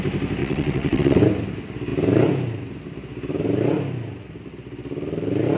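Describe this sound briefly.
Kawasaki Ninja 400's parallel-twin engine, warmed up and in neutral, breathing through an aftermarket titanium slip-on exhaust.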